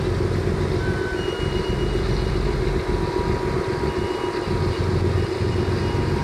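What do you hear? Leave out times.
Steady low rumble with a constant hum from a running engine, with wind gusting on the microphone underneath.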